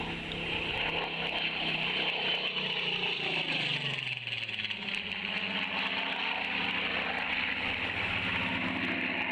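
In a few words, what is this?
aircraft engine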